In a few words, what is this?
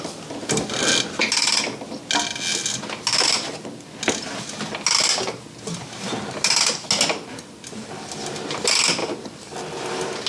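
handling noise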